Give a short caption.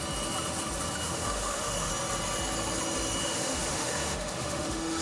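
CNC curve-cutting wood saw running, its narrow blade sawing steadily along a curve through a thick wooden board.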